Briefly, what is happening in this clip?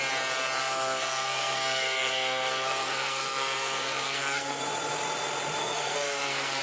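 Benchtop thickness planer running with a steady high whine.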